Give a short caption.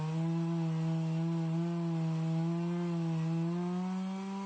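Vintage Jonsered 930 two-stroke chainsaw running at high revs while cutting through firewood logs, the engine pitch sagging slightly at times under load.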